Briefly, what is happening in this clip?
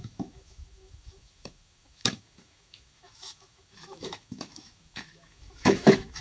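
Wooden knocks and scrapes as a plank door on a mud-walled chicken coop is unlatched and opened.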